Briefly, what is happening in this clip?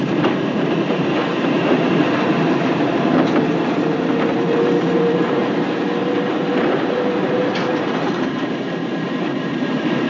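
Steel wheels of a tram running along rails: a steady rumble with frequent clicks over the rail joints.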